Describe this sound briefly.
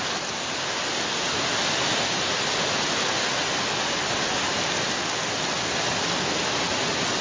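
Heavy thunderstorm rain pouring steadily: a dense, even hiss with no thunderclaps.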